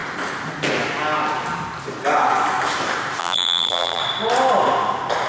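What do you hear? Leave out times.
A table tennis rally: the ball clicks rapidly back and forth between bats and table, with short breaks between points.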